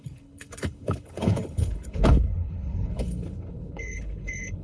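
Keys jangling and small clicks in a Mercedes-Benz car's cabin, then a loud thump a little past two seconds in, after which a low steady rumble sets in. From about four seconds in, the car's warning chime beeps steadily, a little over twice a second.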